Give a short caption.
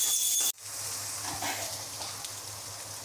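Oil sizzling in a karahi as vegetable pieces fry and are stirred with a metal spoon.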